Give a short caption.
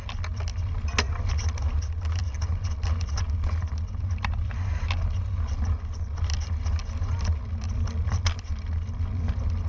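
Wind buffeting a rider-mounted camera's microphone while mountain biking on a dirt singletrack: a steady, loud low rumble. Frequent clicks and rattles come from the bike jolting over the rough trail.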